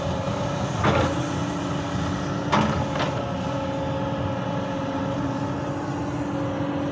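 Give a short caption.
Hyundai crawler excavator's diesel engine running steadily with a whining tone, broken by several short clanks of the bucket.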